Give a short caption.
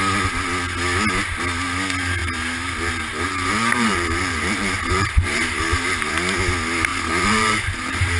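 Dirt bike engine with a freshly rebuilt top end, revved hard and repeatedly rising and falling in pitch as the rider works the throttle and gears, with wind noise on the microphone.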